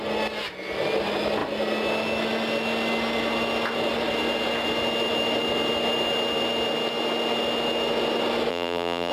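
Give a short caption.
Breville centrifugal juicer running, a steady motor whine with the grinding of vegetables being shredded.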